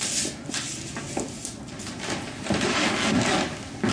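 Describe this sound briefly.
Crumpled paper burger wrapper crinkling and rustling under hands, in several short bursts.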